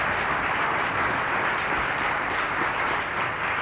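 Audience applauding, a steady round of clapping from a hall full of people.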